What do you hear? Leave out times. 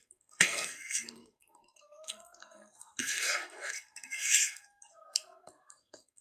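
A metal fork clinking and scraping against a ceramic plate, in sharp irregular taps, while a mouthful of chicken chow mein is chewed in between.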